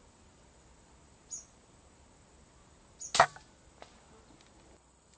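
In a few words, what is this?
air rifle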